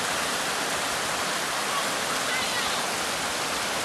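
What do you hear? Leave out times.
Fast-flowing river rushing over rocks, a steady loud rush of water.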